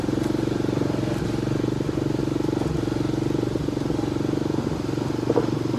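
A small engine running steadily at a constant speed, with a brief knock near the end.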